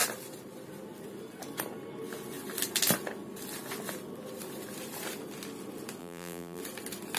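Plastic packaging crinkling and rustling as hands unwrap a parcel, with irregular sharp crackles, loudest about two and a half seconds in.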